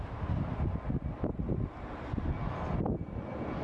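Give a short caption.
Jet engines of a twin-engine airliner climbing out after takeoff and passing overhead: a loud, steady rushing noise.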